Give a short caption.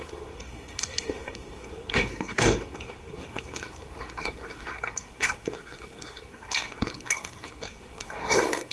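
Close-up mouth sounds of a person eating rice, sausage and cucumber.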